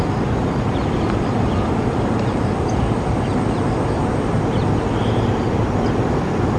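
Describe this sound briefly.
Steady low outdoor rumble with faint, scattered short chirps of distant birds.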